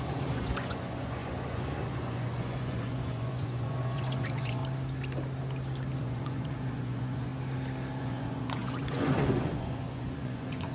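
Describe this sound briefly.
Water splashing as tarpon swirl at the surface below the dock.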